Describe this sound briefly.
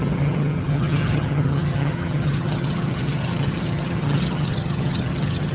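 Gusty wind buffets the microphone in irregular low rumbles.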